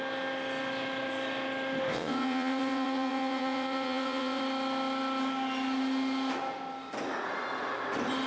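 Log swing charger machinery on a veneer lathe line running with a steady pitched hum. The hum shifts slightly about one and a half seconds in, drops out briefly about six and a half seconds in, then returns.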